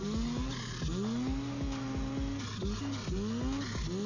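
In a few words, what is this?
snowmobile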